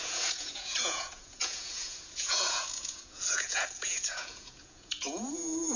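Cardboard pizza box being opened: a series of dry, hissy rustles and scrapes of the cardboard lid, about four in all.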